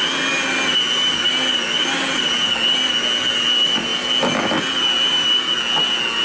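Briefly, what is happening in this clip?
Electric hand mixer running steadily through thick, heavy paper clay of wet cellulose insulation, its motor whine dipping in pitch now and then as the beaters labour under the load. Scattered light knocks sound as it works.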